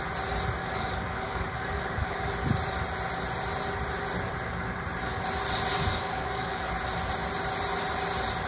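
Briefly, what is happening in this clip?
Valve seat cutting machine running steadily at 115 RPM while a SABER TOOTH multi-angle carbide cutter blade cuts a hard-alloy intake valve seat in an aluminum cylinder head. The cut runs smoothly with no chatter, the sign of the tougher carbide handling the hard seat alloy.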